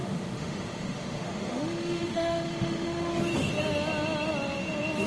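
Hong Kong Light Rail car running on the track with a steady rumble; about one and a half seconds in its wheels begin to squeal, a steady pitched tone that gives way to several wavering tones near the end.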